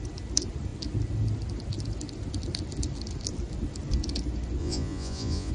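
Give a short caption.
Siberian chipmunk gnawing a pistachio, its teeth making faint, irregular crunchy clicks on the nut.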